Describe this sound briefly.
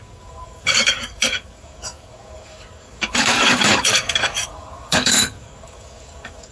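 Metal spoon and steel dishes clinking and clattering in short bursts.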